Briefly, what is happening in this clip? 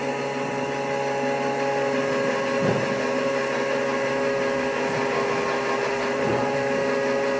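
LEGO electric motors running steadily with a whine, driving a model submarine's propellers.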